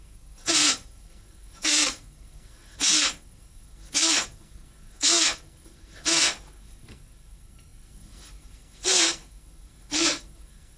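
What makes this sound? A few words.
breathing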